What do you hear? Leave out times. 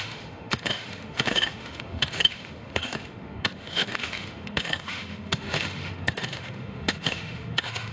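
A hand hoe striking into soil to dig out a metal detector target.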